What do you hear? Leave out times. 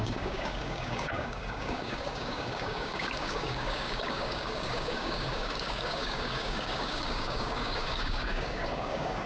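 Shallow creek water trickling and lapping over rocks.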